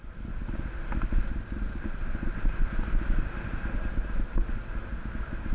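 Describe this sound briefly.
Jamis Dakar XCT Pro full-suspension mountain bike ridden fast over a dirt singletrack: wind rumbling on the camera microphone and tyres rolling over dirt.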